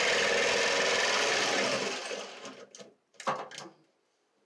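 Jigsaw cutting plywood, running steadily and then winding down about two to three seconds in, with a second short burst of cutting about half a second later.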